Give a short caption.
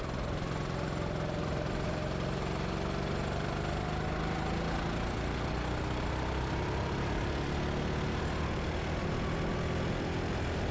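Go-kart engine running hard, its pitch climbing and dropping again several times as it accelerates and lifts off, over a heavy low rumble.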